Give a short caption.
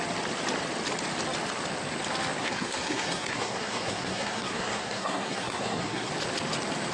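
Steady rush of flowing river water.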